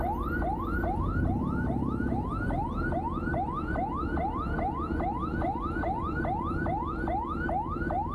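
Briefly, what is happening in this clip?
Police motorcycle escort siren in fast yelp mode.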